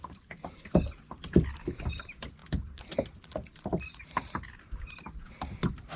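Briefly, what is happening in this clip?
Water lapping and slapping against the hull of a small aluminium boat, with irregular light knocks over a low rumble.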